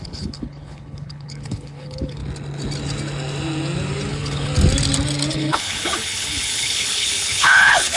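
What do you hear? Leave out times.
Zip-line trolley running along a steel cable as riders slide over, a whirring hum with rising whines.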